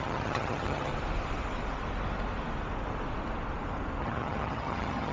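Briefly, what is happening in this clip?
Steady traffic noise from cars driving along a city street.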